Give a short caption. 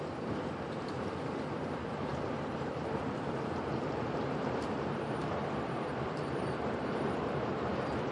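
Steady rushing rumble of a violent tornado and its winds close by, with rain, growing slightly louder as it nears.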